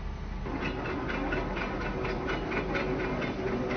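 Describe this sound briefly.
2017 Volvo EC250ENL crawler excavator's diesel engine running, with two long spells of louder engine and hydraulic hiss and whine as the boom and arm are worked.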